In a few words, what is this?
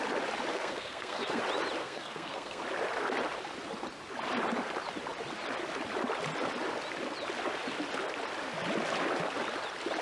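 lake waves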